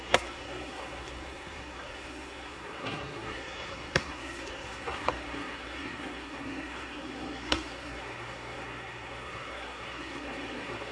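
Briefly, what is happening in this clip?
Kobelco excavator's engine running steadily under load, its pitch swelling and easing as the arm works. About eight sharp clinks and knocks of stone are spread through it.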